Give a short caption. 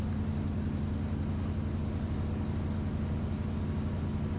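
Volvo Penta diesel sterndrive engine of a motor boat running steadily at cruising revs under way on the plane, heard aboard together with wind and rushing water.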